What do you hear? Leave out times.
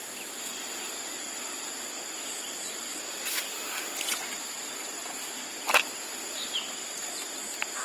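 Insects droning in a steady high-pitched chorus, with scattered sharp clicks and brief faint chirps.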